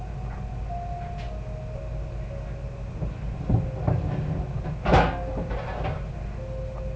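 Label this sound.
kitchen clatter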